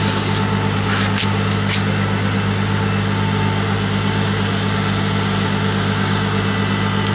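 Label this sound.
machinery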